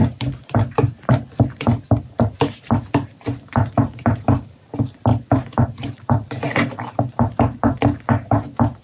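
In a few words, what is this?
wooden spatula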